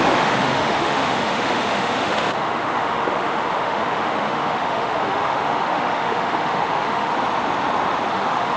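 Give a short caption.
A brush fire burning through dry reeds and brush, heard as a steady rushing noise with a few faint crackles.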